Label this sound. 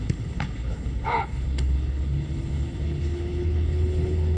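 football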